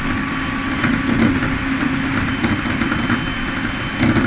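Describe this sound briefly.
Electric train running along the line, heard from inside the driver's cab: a steady running noise with a low steady hum and a few short knocks.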